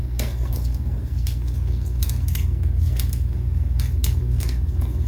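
Light, irregular clicks and taps of a measuring spoon and semi-sweet chocolate chips as the chips are scooped from a small glass jar and sprinkled over batter in a loaf pan, over a steady low hum.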